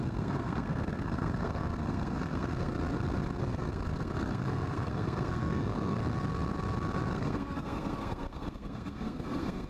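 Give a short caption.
Honda CB650F's inline-four engine running at highway speed, with heavy wind rush on the microphone; the engine note climbs slowly.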